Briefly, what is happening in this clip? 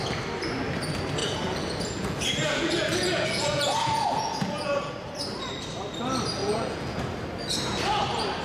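Basketball game in a large gym: the ball bouncing on the hardwood court, a few short high sneaker squeaks, and players' voices calling out, all echoing in the hall.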